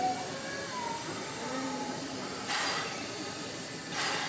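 JNR Class C56 steam locomotive blowing off steam in two short loud hisses, about three seconds in and again near the end, over a steady background hiss.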